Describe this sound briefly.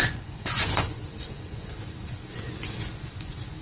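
Light plastic clicks and snaps as a Kinder Surprise egg's yellow plastic capsule is pulled open.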